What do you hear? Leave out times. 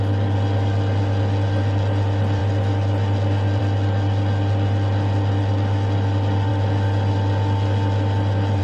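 Commercial stainless-steel electric meat grinder running steadily while beef trimmings are pushed through its plate into mince, its motor giving a constant low hum.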